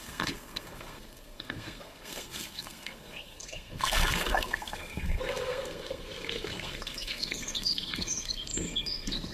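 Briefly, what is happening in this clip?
A small inflatable boat being rowed and handled: scattered oar strokes and water splashes.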